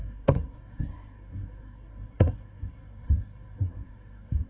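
Computer keyboard keys pressed one at a time, roughly two a second, mostly dull knocks with two sharper clicks, over a faint steady electrical hum.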